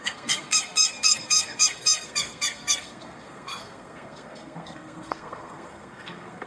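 Southern lapwing calling: a rapid run of about eleven loud, ringing notes, about four a second, lasting close to three seconds, then a few fainter, scattered bird calls.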